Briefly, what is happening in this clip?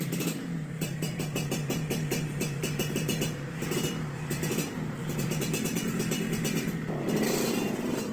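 Yamaha RX-King two-stroke single on a chrome aftermarket exhaust, idling and blipped repeatedly with a crisp, crackling exhaust note.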